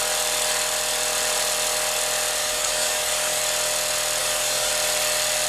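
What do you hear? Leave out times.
Wilesco D457 gas-fired model steam engine running fast under a good head of steam: a steady whir and hiss with several constant whining tones.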